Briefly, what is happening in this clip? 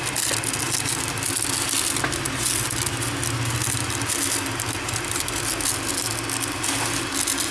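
Thin cigarette rolling paper rustling and crinkling as it is handled, with small irregular ticks and taps throughout, over a faint steady low hum.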